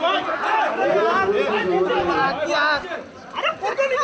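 A crowd of press photographers talking and calling out over one another, many voices at once, dipping briefly a little after three seconds in.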